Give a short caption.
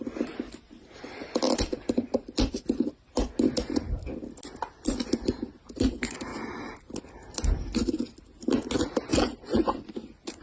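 Plastic shrink-wrap label being peeled and torn off a Toy Mini Brands capsule ball, with crinkling and scattered clicks and taps of the plastic ball against the table.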